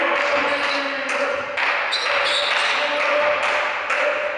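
Sharp impacts of a volleyball being struck or bouncing, ringing through a large sports hall over a steady, noisy din. A few hard strokes stand out: one at the start, one about two seconds in and one near the end.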